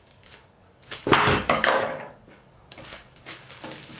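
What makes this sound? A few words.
plastic bag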